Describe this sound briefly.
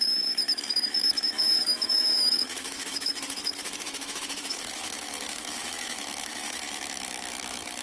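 A battery-powered Lego train's electric motor whirring steadily as it runs along plastic Lego track, its pitch wavering slightly.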